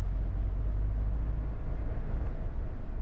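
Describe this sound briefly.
Mitsubishi Fuso Rosa minibus under way, heard inside the driver's cab: a loud, steady low rumble of engine and road noise, with a few faint clicks.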